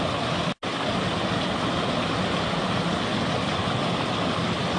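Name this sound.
creek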